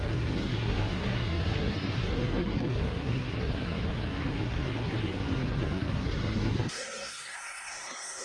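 Steady, loud rushing roar of a Su-25 ground-attack jet's twin turbojets and the airflow over a camera on the airframe in flight. About six and a half seconds in it cuts abruptly to quieter, hissier noise heard from inside the cockpit.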